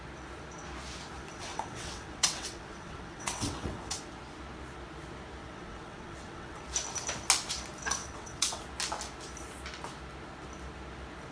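A dog and a kitten tussling on a wood floor: scattered sharp clicks and taps of claws and paws. They come in two flurries, one about two and a half seconds in and one around seven and a half seconds in.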